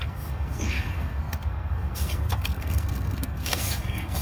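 Scattered light clicks and taps of metal as the old front shock absorber's lower mount is handled, over a steady low rumble.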